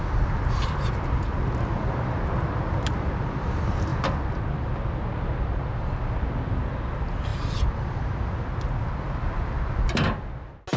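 A knife slicing fish fillets on a stainless steel cleaning table, giving a few sharp clicks and taps of the blade on the metal, over a steady low rumble and hiss of outdoor background noise.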